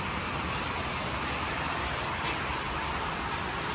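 Steady rumbling background noise, loudest in the low end, with no distinct events.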